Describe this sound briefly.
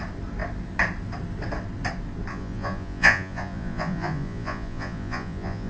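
Juggling clubs clicking and slapping into hands as they are thrown and caught, a string of irregular light clicks.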